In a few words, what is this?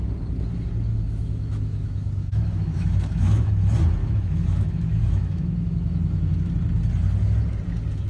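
car engine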